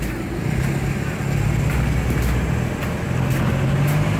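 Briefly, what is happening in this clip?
A car driving past on the road.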